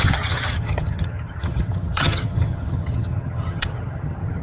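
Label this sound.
aluminium foil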